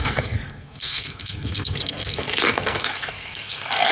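Coins and paper being handled on a table: a sharp click about a second in, followed by scattered rustling and crinkling.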